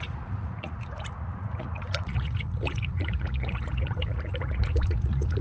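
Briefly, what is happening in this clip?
Engine coolant poured from a plastic jug into a spill-free funnel on the radiator filler neck, splashing, trickling and gurgling as it drains into the cooling system.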